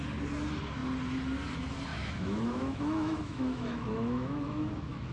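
Drift car engines revving, the pitch rising and falling again and again over a steady low engine rumble.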